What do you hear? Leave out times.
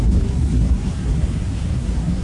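Rain falling steadily.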